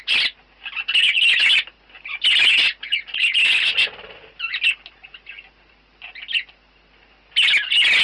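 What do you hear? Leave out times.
Budgerigars chattering and squawking.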